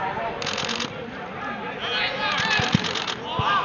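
Players' voices calling out across an outdoor football pitch, with two short dull thumps about three seconds in.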